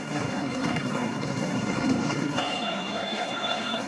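Small engine of a homemade rail draisine running steadily as it travels along the rails. About two and a half seconds in, a single steady high-pitched horn note sounds for about a second and a half.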